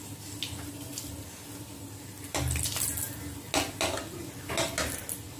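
Wooden spatula stirring in a metal kadhai, scraping and knocking against the pan several times in the second half, over a faint sizzle of dried red chillies frying in a little oil.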